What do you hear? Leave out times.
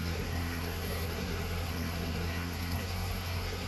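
Diesel engine of a construction machine running steadily.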